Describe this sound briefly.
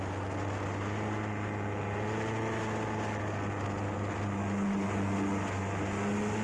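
Long-tail boat engine running loud at speed. Its pitch sags and climbs back a few times as the throttle is eased and opened again.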